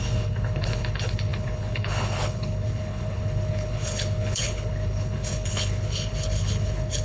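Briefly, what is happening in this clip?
Kitchen knife cutting through shortcrust pastry dough on a wooden board: soft rubbing and scraping, with a few light taps.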